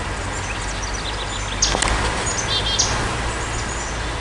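Outdoor ambience: a steady faint background hiss with a few short, high bird chirps about two to three seconds in, and a single sharp click at about two seconds.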